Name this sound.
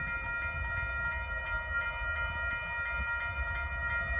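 crossing bell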